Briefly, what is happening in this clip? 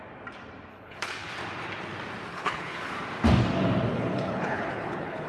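Ice hockey play in an arena.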